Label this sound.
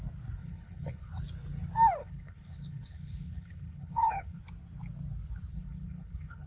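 monkey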